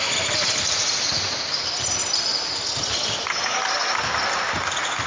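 Basketball bouncing on a court during a game: repeated low thuds at an uneven pace, with voices in the background.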